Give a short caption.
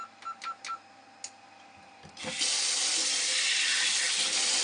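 Water sloshing and dripping in a metal bowl in a sink as hands rub salmon roe free of its skein.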